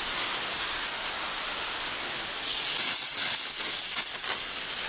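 High-pressure water spray washing down a boat, a steady hiss. About three seconds in it turns louder in uneven surges for a second or so.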